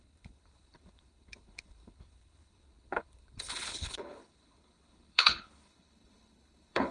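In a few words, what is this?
tap water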